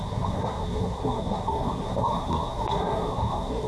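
Players' voices in an outdoor basketball game, broken once about three seconds in by a single sharp, ringing impact of the basketball, the loudest sound here.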